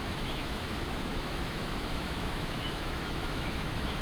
太麻里溪, Xitou, Taimali Township - On the river bank
On the river bank, Chicken crowing, Stream sound, Bird call
Binaural recordings, Sony PCM D100+ Soundman OKM II
Taimali Township, Taitung County, Taiwan